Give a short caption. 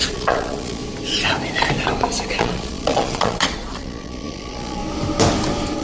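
Indistinct voices with scattered sharp knocks and clicks, over a steady low hum.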